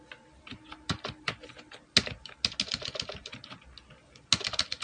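Typing on a computer keyboard: a few scattered keystrokes, then two quick runs of key clicks, one a little before halfway and one near the end, as a web address is entered.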